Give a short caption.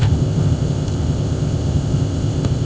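Light scattered clicks and taps of hands fastening a rubber GT2 timing belt to a 3D printer's extruder carriage with a plastic zip tie, over a steady low room hum.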